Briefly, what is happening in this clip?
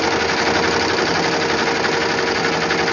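Ricoma RCM1232C two-head commercial embroidery machine running, both heads stitching in a fast, even clatter over a steady hum.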